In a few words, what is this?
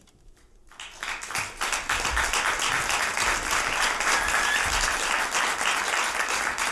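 applause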